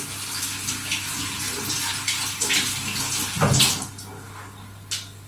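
Kitchen tap running faintly into a sink, with splashing as someone rinses at it. The water stops about four seconds in, just after a short knock.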